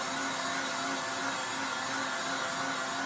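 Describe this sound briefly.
Countertop blender motor running at full speed, churning a liquid milk tea mixture with cold water.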